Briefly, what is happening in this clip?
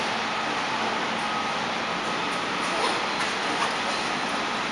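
Steady background noise while waiting at a Schindler elevator.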